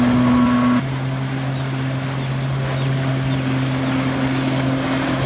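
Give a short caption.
Jet ski engine running at a steady pitch as it tows a tube across a lake, with the hiss of spray and wake.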